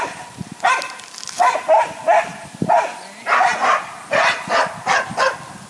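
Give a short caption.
A dog barking repeatedly: short barks in quick runs, with two brief pauses.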